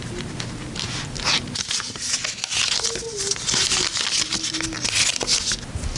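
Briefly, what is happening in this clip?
Pen scratching on a paper notepad in short strokes.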